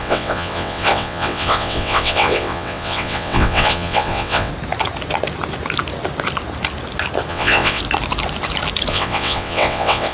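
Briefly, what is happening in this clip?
A dog eating close to a microphone, chewing dry kibble with sweet potato and red bell pepper from a plate: a continuous run of irregular crunches and sharp clicks.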